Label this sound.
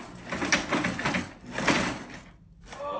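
shake table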